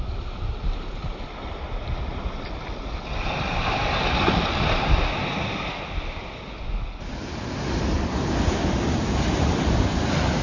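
Wind buffeting the microphone over small surf washing in. The sound changes abruptly about six and a half seconds in, where a second recording of the surf begins.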